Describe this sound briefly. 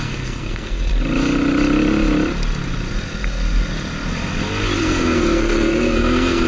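Enduro motorcycle engine being ridden off-road, its revs rising and falling again and again as the throttle is worked.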